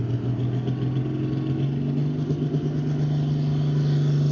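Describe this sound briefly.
John Deere 4455 tractor's six-cylinder diesel running hard under load on the pulling sled, getting louder as it goes.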